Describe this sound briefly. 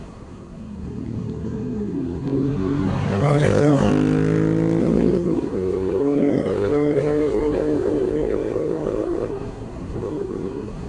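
Honda CB650F's inline-four engine heard from the rider's seat.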